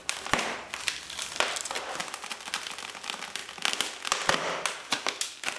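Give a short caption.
Bonsai branch cutter snipping maple twigs.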